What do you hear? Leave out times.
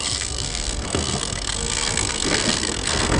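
Heavy fishing reel being cranked to work a hooked yellowfin tuna up, a fast run of small gear clicks over steady wind and sea noise.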